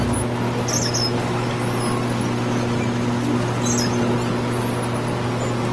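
Motor-driven figures of a mechanical Christmas yard display running: a steady low motor hum with a short high squeak about every two and a half seconds from the moving linkages.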